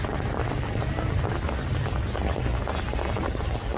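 Spring rain falling, with many separate drops landing as quick clicks over a steady hiss and a low rumble underneath.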